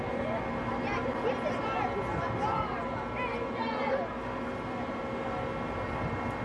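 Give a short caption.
Riders' and onlookers' voices over the steady mechanical whirr of a Vekoma Boomerang roller coaster's lift hauling the train up its tower.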